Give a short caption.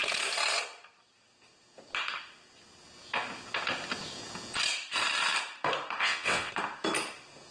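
Metal parts clinking and tapping as a lawnmower blade, its bolt and the blade adapter are taken off and handled.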